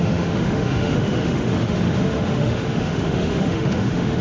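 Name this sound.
car in rain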